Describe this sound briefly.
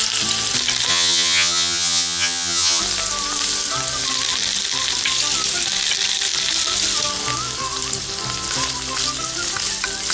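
Turmeric-marinated fish pieces deep-frying in hot oil in a miniature steel pot, a steady sizzle that swells each time a new piece goes in. Sharp clicks of the metal tongs and spatula against the pot as the pieces are turned.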